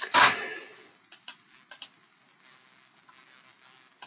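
A short noisy burst close to the microphone about a third of a second in, then a few faint clicks of a computer mouse or keyboard, in two small groups, the last just before the end.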